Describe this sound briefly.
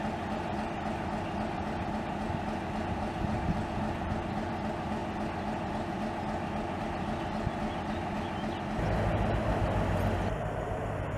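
Class 60 diesel locomotive's Mirrlees eight-cylinder engine running steadily as it moves slowly by, running light without wagons.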